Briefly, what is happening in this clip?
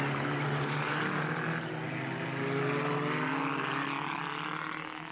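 Several racing saloon cars' engines revving hard on a dirt autocross track, their pitch rising and falling with throttle and gear changes.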